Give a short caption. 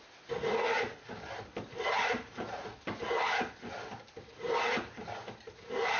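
Antique wooden plough plane cutting a groove along a board's edge.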